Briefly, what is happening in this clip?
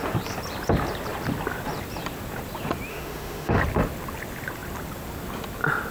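Knocks and thumps on a small boat, about five spread through.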